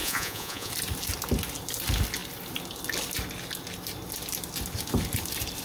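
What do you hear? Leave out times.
Irregular wet clicks, drips and light taps of meat being mixed in a liquid marinade in a bowl.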